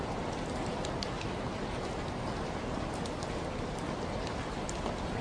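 Steady rain falling on a wet surface: an even hiss with scattered individual drops ticking.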